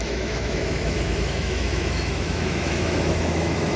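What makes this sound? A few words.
machinery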